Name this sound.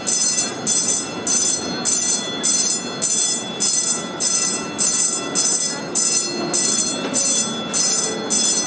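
steam train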